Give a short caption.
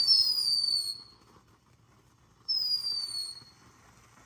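Ground fireworks.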